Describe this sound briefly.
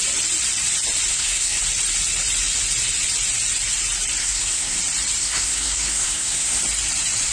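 Pieces of scad fish frying in oil in a pan, a steady sizzle. This is the pan-frying stage before the fish is braised.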